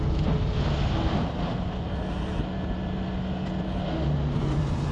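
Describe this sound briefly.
Diesel tractor engines running, their pitch shifting as they work.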